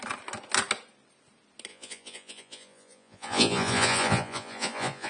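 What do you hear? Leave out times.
Hard plastic clicking, tapping and rattling as hands open a clear plastic box and handle the plastic pieces of a toy doctor set.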